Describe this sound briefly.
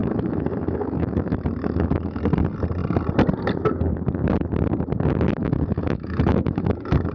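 Wind buffeting the microphone of a camera riding on a mountain bike, over the steady rumble and rattle of the bike rolling along a dirt forest trail, with frequent sharp knocks from bumps in the trail.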